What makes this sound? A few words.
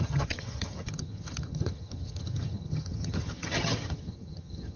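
rustling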